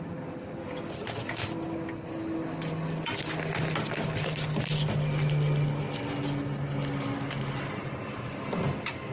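A vacuum-sealed plastic bag holding a sausage crinkles and rustles as it is lowered into a stainless steel pot of hot water, with light clicks and taps against the pot. The crackling comes in two spells, the second starting a little past the middle.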